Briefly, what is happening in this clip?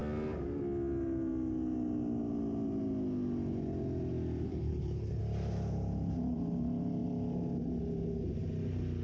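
Aprilia Tuono V4 1100's V4 engine heard from on board the bike, revving up and dropping back as it accelerates and shifts, with its pitch rising and falling in repeated sweeps.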